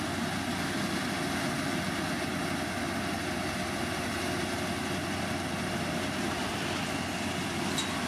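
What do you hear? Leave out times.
Heavy diesel road-construction machinery running steadily, a constant low engine drone whose pitch shifts a few times.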